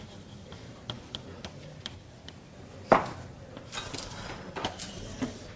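Chalk writing on a blackboard: a run of sharp taps as figures are written, one loud knock a little past two and a half seconds in, then short scratchy chalk strokes in the second half.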